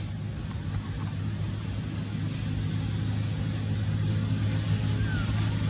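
An engine running with a steady low hum that grows gradually louder, with a few faint clicks over it.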